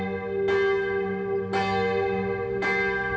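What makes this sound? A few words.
church bell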